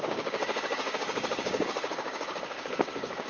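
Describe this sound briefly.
Kamov Ka-32A coaxial-rotor helicopter running.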